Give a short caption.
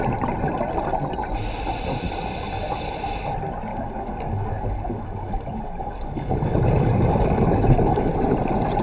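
Scuba diver breathing through a regulator underwater.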